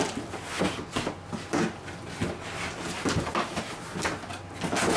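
Cardboard shipping box being opened by hand: flaps pulled up and folded back, with scattered knocks and rustles of cardboard. One sharper knock comes a little under two seconds in, and a longer rustle near the end.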